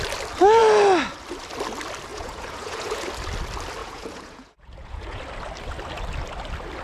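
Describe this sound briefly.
River current rushing steadily around a wading angler.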